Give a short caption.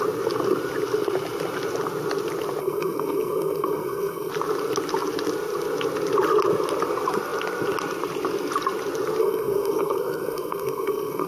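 Underwater reef ambience: steady muffled water noise with scattered sharp clicks.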